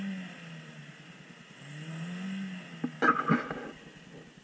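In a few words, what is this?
car engine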